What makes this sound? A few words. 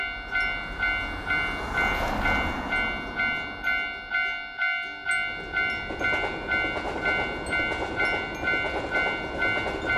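crossing bell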